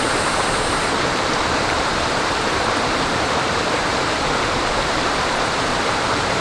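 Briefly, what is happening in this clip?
Mountain stream running over rocks: a steady, even rush of babbling water.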